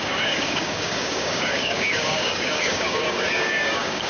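Freight cars of a mixed manifest train rolling past on steel rails, a steady rumble and clatter of wheels, with brief high-pitched squeals coming and going.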